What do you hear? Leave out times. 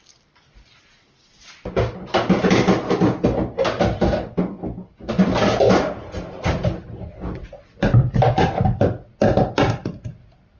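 Plastic cling film being pulled off its roll, stretched and crinkled over a bowl.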